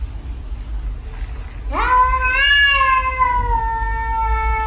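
A cat's single long, drawn-out yowl, beginning about two seconds in: it rises sharply, then slowly sinks in pitch over several seconds. A low, steady rumble lies underneath.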